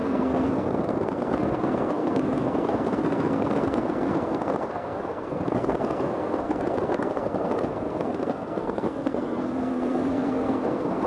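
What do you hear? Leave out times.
KTM 450 EXC single-cylinder four-stroke enduro engine running hard as the motorcycle is ridden along a dirt track, its pitch rising and falling with the throttle.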